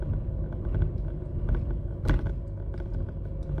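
Steady low rumble of a car heard from inside the cabin, with one short knock a little over two seconds in.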